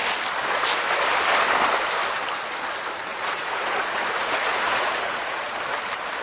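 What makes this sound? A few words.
waves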